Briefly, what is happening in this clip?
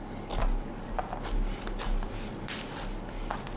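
Thick homemade slime mixed with fake snow and kinetic sand, kneaded and pressed by hand: irregular small crackles and squishes.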